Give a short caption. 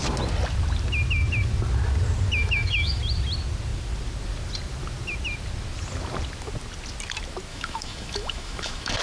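Water splashing and sloshing in several bursts as a pike thrashes at the surface.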